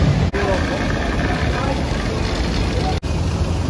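Amusement park ambience: a steady broad rumble with indistinct voices. It breaks off in two very short dropouts, about half a second in and near the end.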